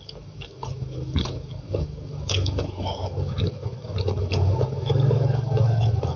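Close-miked chewing of grilled chicken and rice, with small wet mouth clicks throughout. Two sharp crisp snaps stand out about one and a half and two and a half seconds in.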